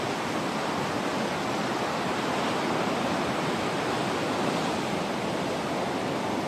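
Steady rush of surf breaking close to the beach, a continuous wash of whitewater with no distinct single crash.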